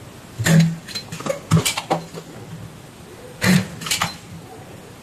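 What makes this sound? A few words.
desoldering pump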